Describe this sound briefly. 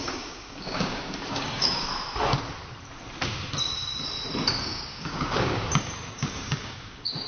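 Basketball game on a hardwood gym floor: sneakers squeal in many short high chirps as players cut and stop, with the ball bouncing in sharp knocks.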